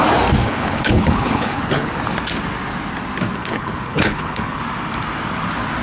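About half a dozen sharp knocks and clicks, spread unevenly, from wooden boards and metal hardware being handled and fitted on a plywood wood-chipper chip box, over a steady background hiss.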